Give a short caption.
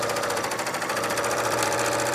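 BERNINA serger (overlock machine) running steadily at speed, its needles making rapid even strokes. It is stitching a fabric strip around cotton cording in the piping foot, with the cutting blade trimming the seam allowance.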